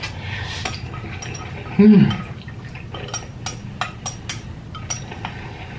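Someone eating instant noodles with chopsticks from a bowl: slurping early on, then a string of sharp clicks of the chopsticks against the bowl. A short hummed 'mm' about two seconds in is the loudest sound.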